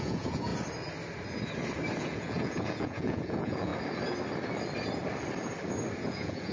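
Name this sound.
wildfire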